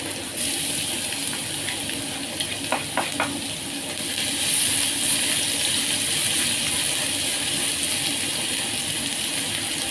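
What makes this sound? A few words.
frying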